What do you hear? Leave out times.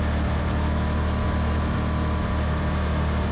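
Wood-Mizer LT40 band sawmill running steadily.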